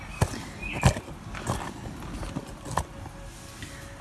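About four light clicks and knocks as an ATV brake caliper with new pads is handled, the loose pads and metal parts tapping together.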